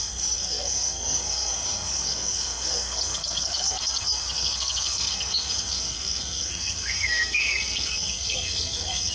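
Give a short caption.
Insects, cricket-like, trilling in a steady, rapidly pulsing high chorus, with scattered short bird chirps.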